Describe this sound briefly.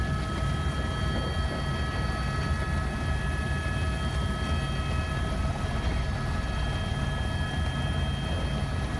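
Helicopter in level flight heard from inside the cabin: a loud, steady low rotor rumble with several constant high-pitched whines over it.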